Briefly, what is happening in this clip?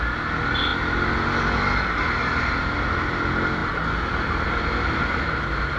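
Bajaj Pulsar NS motorcycle engine running at cruising speed, with wind and road noise.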